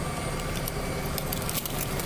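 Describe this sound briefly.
Car tyre rolling slowly over cucumbers stuck with wooden skewers, the skewers snapping and splintering in many small sharp cracks as the cucumbers are squashed, over a steady low hum.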